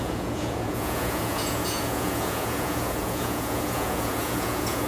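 Steady rumbling background noise with a low hum at a restaurant table, with a couple of light clinks, like chopsticks against a bowl, about two seconds in.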